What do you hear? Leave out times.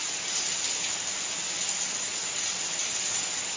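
Steady rain falling: a dense, even hiss, brightest in the high range, with a faint patter of individual drops.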